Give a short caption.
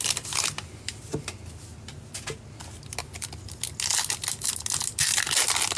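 Topps baseball card pack wrappers being torn open and crinkled, with cards shuffled between the hands, coming in several rustling bursts over softer handling noise.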